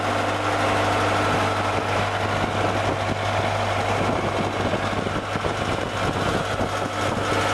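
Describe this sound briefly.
Engine of a Perfect Gas Generators PGG biogas-fuelled generator set running steadily at constant speed, loud and even.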